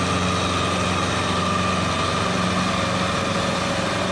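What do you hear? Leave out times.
Kubota M6040SU tractor's four-cylinder diesel engine running steadily under load as it pulls a disc plough through a flooded rice paddy.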